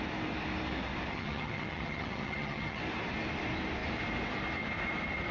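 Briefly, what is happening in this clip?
Boeing 747-400 freighter's four jet engines at takeoff power during its takeoff roll.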